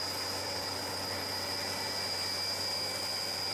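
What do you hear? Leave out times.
Fendt 718 Vario tractor running steadily under load while pulling an eight-furrow plough and driving a front-mounted rotary cultivator.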